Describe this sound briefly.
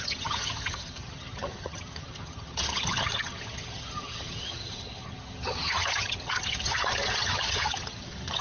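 Hands and a mesh net trap moving in shallow muddy ditch water: faint, intermittent sloshing and splashing with water trickling off, as the net is pulled in and checked for a catch.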